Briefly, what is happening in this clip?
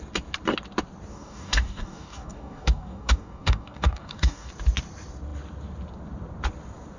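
Wood being chopped or split by hand: about twenty sharp knocks and cracks at an uneven pace. The heaviest blows.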